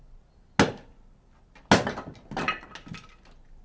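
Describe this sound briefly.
Cooking-utensil clinks and knocks against cookware, half a dozen separate strikes.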